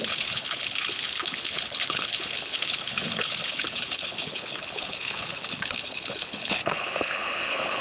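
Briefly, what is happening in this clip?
Underwater reef ambience: a constant crackle of small sharp clicks, the typical sound of snapping shrimp.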